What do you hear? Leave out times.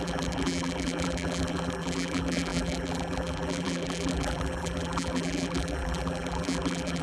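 Tasrail freight train's container flat wagons rolling past at speed.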